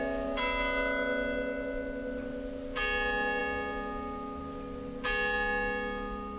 hupperdange, church, bells
The church bells of Hupperdange. First the 12:00 o'clock hour bell.
Recorded on a windy summer day in the church garden. At the end a car passing by on the nearby road.
Hupperdange, Kirche, Glocken
Die Kirchenglocken von Hupperdange. Zunächst die 12-Uhr-Glocke. Aufgenommen an einem windigen Sommertag im Kirchengarten. Am Ende fährt ein Auto auf der nahen Straße vorbei.
Hupperdange, église, cloches
Les cloches de l’église d’Hupperdange. Tout d’abord le carillon de 12h00. Enregistré pendant un jour d’été venteux dans le jardin de l’église. A la fin, une voiture qui passe sur une route proche.